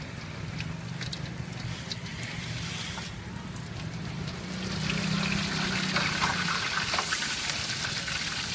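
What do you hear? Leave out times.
Outdoor street-food stall background noise.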